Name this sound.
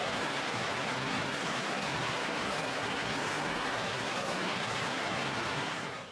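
rushing noise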